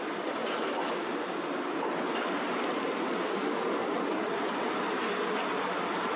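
Hiroden streetcar rolling along street-running tram tracks with a steady rumble, its wheels clacking sharply over rail joints about one and two seconds in.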